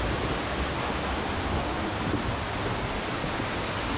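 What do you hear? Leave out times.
Steady rush of a small waterfall pouring into a pool.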